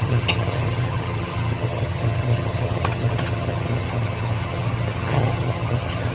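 A steady low mechanical hum with a light hiss, like a running fan, goes on without change. Over it come a few faint clicks and taps as paratha dough is rolled out with a wooden rolling pin on the counter.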